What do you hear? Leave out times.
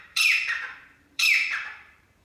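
Grey francolin calling.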